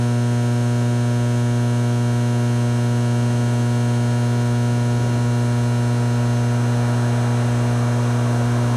Ventilation System, Depew Place.
United States, 20 January 2022, ~23:00